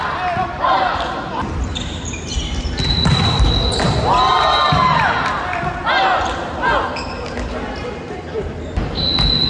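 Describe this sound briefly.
Indoor volleyball being played: sharp hits of the ball against hands and the wooden floor, with players shouting between points. Everything echoes in a large gymnasium.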